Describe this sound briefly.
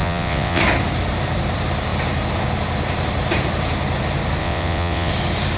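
Heavy diesel engines of a lifting crane and a Volvo FM truck running steadily.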